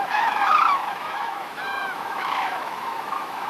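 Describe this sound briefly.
A flock of sandhill cranes calling, a continuous chorus of many overlapping calls.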